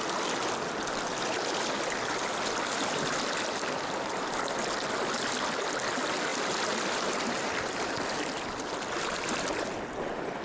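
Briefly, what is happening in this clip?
Shallow river rapids rushing steadily around a wading angler, an even, unbroken water noise.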